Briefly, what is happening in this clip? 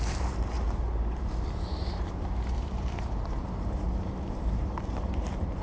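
Footsteps pushing through tall dry grass and reeds, with irregular rustling and crackling of the stems. Under it are a low wind rumble on the microphone and a faint steady hum.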